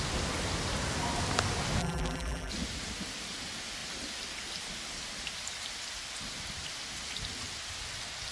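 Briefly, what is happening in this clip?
Rain pouring down and splashing on a wet surface.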